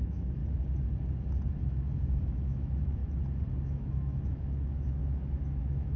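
Steady low rumble of a moving vehicle, road and engine noise heard from inside the cabin.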